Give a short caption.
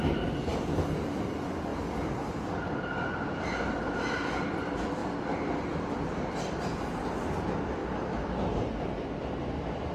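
An R160 subway car running on the track, heard from inside the car: a steady rumble and rattle of the wheels on the rails.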